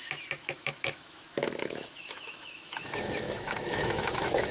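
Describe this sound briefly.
Stone hand mill grinding dried corn kernels.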